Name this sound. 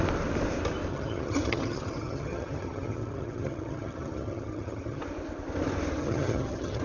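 motorcycle engine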